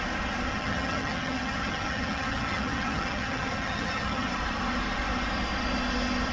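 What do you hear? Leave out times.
A steady mechanical hum, even and unchanging, made of many held tones.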